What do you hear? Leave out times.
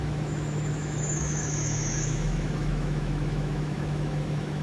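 Steady low hum under an even hiss.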